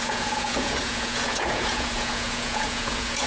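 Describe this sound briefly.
Frozen broccoli sizzling in hot olive oil in a frying pan while a plastic slotted spatula stirs and flips it.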